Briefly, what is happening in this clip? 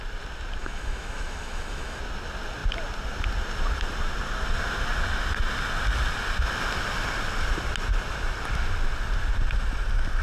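Floodwater running across a street.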